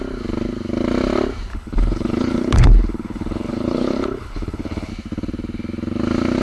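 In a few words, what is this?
motorcycle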